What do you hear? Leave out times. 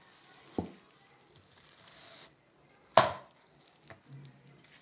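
Wooden rolling pin rolling out dough, a soft rubbing noise with scattered knocks and clatters as the pin bumps and is handled against the work surface.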